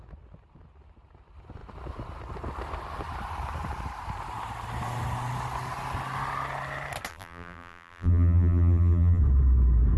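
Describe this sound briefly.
Vauxhall Corsa VXR's turbocharged four-cylinder exhaust.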